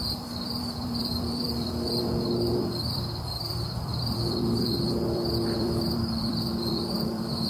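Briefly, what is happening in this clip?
An insect chirping steadily in a fast, even pulsing trill.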